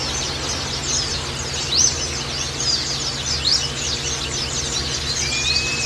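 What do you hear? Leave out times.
A flock of white-eyes (Zosterops) chirping, many high, quick calls overlapping without a break.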